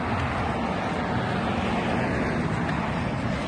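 Road traffic on an adjacent street: a steady hiss of passing cars' tyres and engines that swells slightly around the middle.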